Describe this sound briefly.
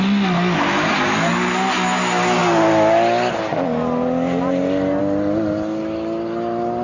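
Nissan Skyline road car launching off a sprint start line, its engine revving hard up through the gears. The pitch climbs and drops back at each gear change, and the engine fades as the car pulls away down the course.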